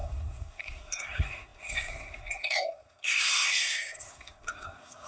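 Cordless drill with an old, dull bit working at thin rusted tin roofing, with scraping and metallic clinks and a rough grinding stretch about two and a half seconds in.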